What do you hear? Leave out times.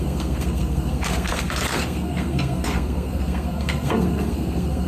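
Crinkling of a plastic bag and light clicking of dry sweet potato glass noodles as they are handled and set into a pot.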